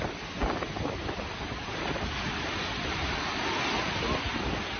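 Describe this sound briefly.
Large storm waves on Lake Michigan surging and crashing against a rocky cliff shoreline, with strong wind buffeting the microphone.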